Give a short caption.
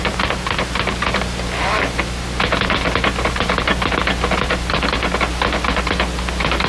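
Manual typewriter keys clacking in quick, irregular runs.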